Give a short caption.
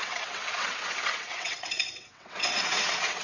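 A bucketful of quarters poured into the hopper tray of an electric coin counter.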